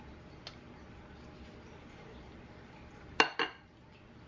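A small glass bowl set down with two quick clinks about three and a half seconds in, the glass ringing briefly after each.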